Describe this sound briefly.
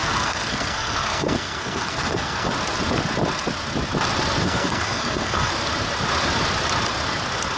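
A car running steadily.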